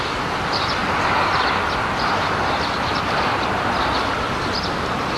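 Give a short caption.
Steady outdoor city ambience: a hum of distant traffic, with faint short high sounds scattered through it.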